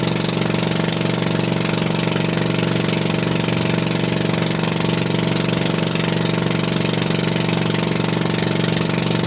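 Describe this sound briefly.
A motorized outrigger boat's engine running at a constant speed, with a steady hiss of wind and water rushing past the moving boat.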